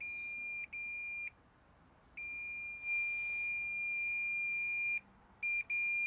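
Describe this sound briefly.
Fluke 233 multimeter's continuity beeper sounding a steady high tone that cuts in and out in uneven stretches as the glow plug feed wire is moved at its crimped ring terminal. The broken beeping marks a loose crimp making and losing contact, which the mechanic suspects is the cause of the intermittent glow plug fault.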